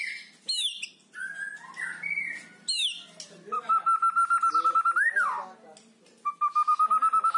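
White-rumped shama singing: a string of short varied whistled phrases, then two long rapidly pulsed trilling notes, each ending in a quick upward sweep that drops away.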